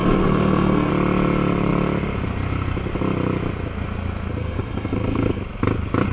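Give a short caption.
Dirt bike engine running under throttle along a rough trail, with several sharp knocks and clatters as the bike hits bumps.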